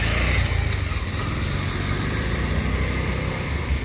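A Hyundai Verna's 1.5-litre turbo-petrol engine idling steadily after being started remotely from the key fob, heard from outside the car.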